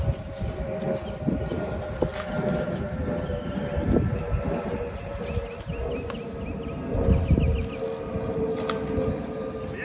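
A small engine running steadily with a constant droning tone, from power equipment on the palm-removal job. Wind buffets the microphone, and a bird chirps briefly about two-thirds of the way in.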